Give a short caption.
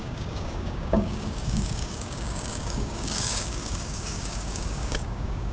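Wind noise on the microphone.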